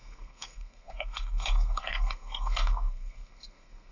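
Typing on a computer keyboard: a short run of irregular key clicks as a word is typed, stopping about three seconds in.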